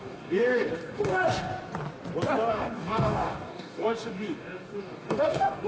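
Boxing match with men's voices calling out in short, raised shouts several times, and a few sharp thuds of punches landing.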